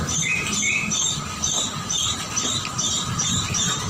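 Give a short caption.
A cat crunching and chewing dry kibble, a quick run of small crackly crunches.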